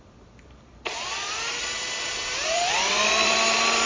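Cordless drill with a 5/16-inch bit starting suddenly about a second in and drilling through a plastic bottle cap. Its motor whine rises in pitch as it speeds up, then rises again and gets louder near the end.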